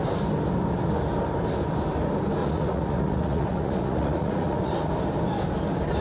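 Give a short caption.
Kawasaki Heavy Industries C151 metro train heard from inside the passenger car while running at steady speed: a continuous rumble of wheels on rail with a faint steady whine.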